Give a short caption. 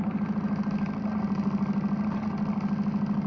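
Square computer cooling fan starting up and spinning a heated metal sugar cup, running with a steady hum and a fast flutter as it flings molten sugar out into cotton candy threads.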